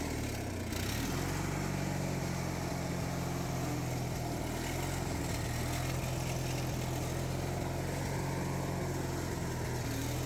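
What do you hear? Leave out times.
18 hp twin-cylinder engine of an LT1650 riding lawn tractor running steadily just after a cold start, with the mower blades not yet engaged.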